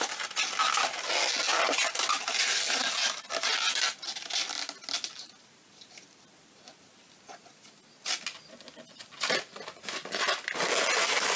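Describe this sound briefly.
260Q latex modelling balloons squeaking and rubbing in irregular bursts as they are twisted and bent by hand.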